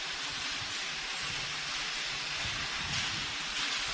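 Steady hiss of background noise, with no voice and no distinct events.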